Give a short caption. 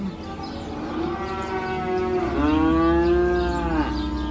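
Beef feeder calves mooing over and over, several calls overlapping one another, with a steady low hum underneath.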